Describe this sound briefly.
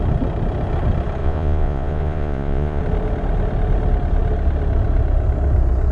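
Car engine running at low speed with tyre and road noise on a dirt track: a steady low rumble with a faint whine that slowly wavers in pitch.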